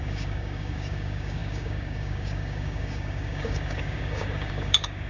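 A steady low engine rumble, as of a vehicle idling, under faint light clicks of a lug nut being hand-spun off a semi-trailer wheel stud with a speed-wrench handle. There is one sharper metallic click about five seconds in.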